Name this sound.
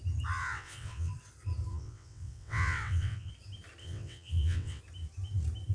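crow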